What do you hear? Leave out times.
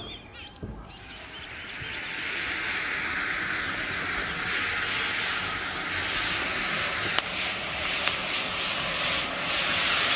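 A match is struck and flares.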